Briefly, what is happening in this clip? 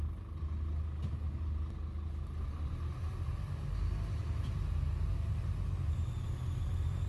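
Scania K280UB city bus's engine droning steadily at highway speed, heard from inside the passenger cabin.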